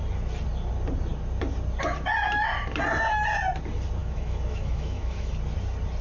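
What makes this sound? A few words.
rooster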